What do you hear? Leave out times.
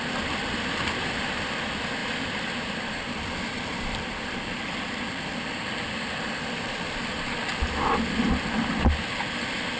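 Whitewater rapids rushing steadily around a kayak.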